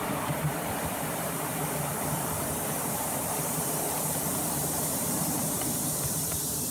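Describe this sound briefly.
7¼-inch gauge miniature steam locomotive, a model of a BR Britannia-class Pacific, running with a steady hiss of steam and the rumble of the train on the rails.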